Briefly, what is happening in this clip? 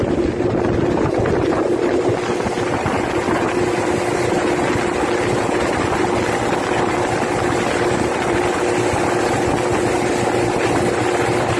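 A boat engine running steadily under a wash of wind and water noise.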